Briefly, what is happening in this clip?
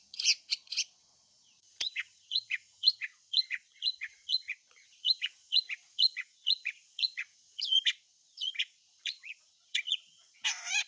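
Long-tailed shrike (cendet) singing.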